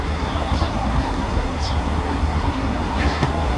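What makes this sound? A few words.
bird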